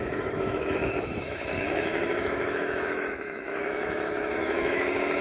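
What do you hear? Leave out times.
Working sound of a radio-controlled wheel loader.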